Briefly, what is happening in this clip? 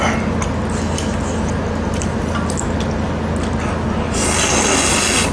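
Mukbang eating sounds close to the microphone.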